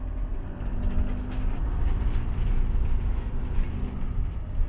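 Motorhome driving slowly through town, heard from inside the cab: a steady low engine and road rumble with a faint engine drone.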